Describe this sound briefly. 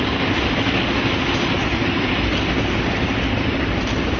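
Classic EMD-engined diesel locomotives (VR S313, B74 and X31) run by under power.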